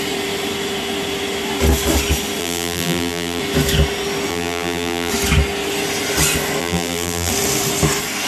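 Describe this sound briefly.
Kärcher WD 6P wet/dry vacuum running with a steady whine, sucking up plastic and tissues, with scattered knocks along the way.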